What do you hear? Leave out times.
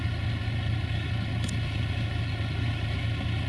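Steady low drone of an LDE2100 (CFR class 60) diesel-electric locomotive's engine working in the distance as it approaches with a freight train, with a few faint ticks scattered through it.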